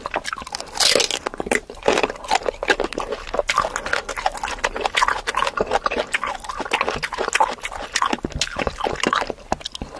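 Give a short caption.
Biting into and chewing crunchy sour mango: a steady run of crunches.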